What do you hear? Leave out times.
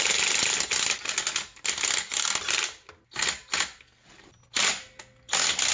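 Cordless drill-driver running in bursts with a fast rattle, driving bolts on a snowmobile engine.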